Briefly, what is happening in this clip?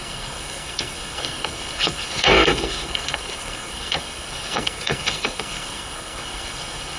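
Plastic interior door handle of a Honda Accord door panel being hooked in and clipped into place: a few sharp clicks and snaps.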